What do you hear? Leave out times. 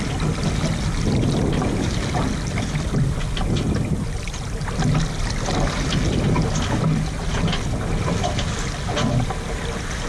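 Wind buffeting the action camera's microphone in uneven gusts, with water washing along the hull of a Yamaha 24 sailboat moving slowly under sail.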